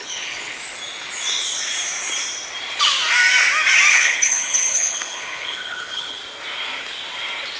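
Morning bird chorus in Australian highland rainforest, with calls of spotted catbirds and Lewin's honeyeaters: several birds call over one another. A louder, harsh call starts about three seconds in and lasts about two seconds.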